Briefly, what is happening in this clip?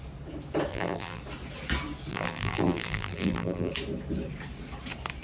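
Ingredient packages handled and set down on a kitchen counter: a few sharp, light knocks and clicks.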